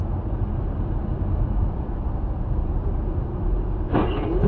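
Steady low road and engine rumble from inside a moving car, picked up by a dash cam. Near the end a brief higher sound with a wavering tone comes in, with a sharp click.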